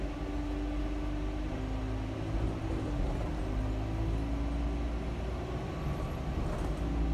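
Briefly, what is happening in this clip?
Inside a double-decker bus: a loud cabin fan runs steadily with a constant hum, under the bus's engine and transmission whine, which rises and falls in pitch as the bus picks up speed and slows.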